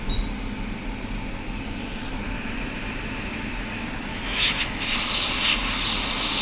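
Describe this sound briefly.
Quick 861DW hot-air rework station blowing on a phone logic board to heat and lift the touch IC.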